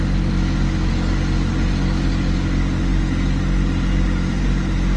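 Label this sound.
tractor engine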